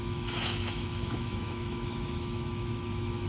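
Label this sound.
insect net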